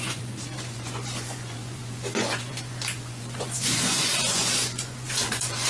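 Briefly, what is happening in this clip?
Blue painter's tape being peeled off the edge of a resin-coated wooden panel.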